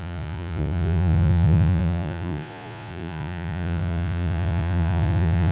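Rock-crawler buggy's engine revving up and back down as it works up a rock ledge, dropping off briefly about two and a half seconds in, then running steadily.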